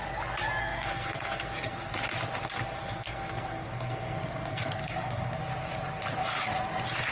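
Scattered light clicks and taps of eating utensils against a paper meal box, with faint chewing, over a steady faint hum. A short louder rush of noise comes about six and a half seconds in.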